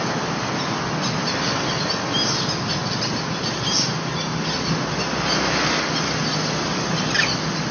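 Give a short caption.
A few short, high-pitched animal squeaks over a steady outdoor hiss.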